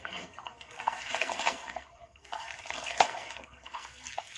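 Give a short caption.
Water splashing and pouring into a plastic basin as wet laundry is wrung out by hand, in two longer washes of sound.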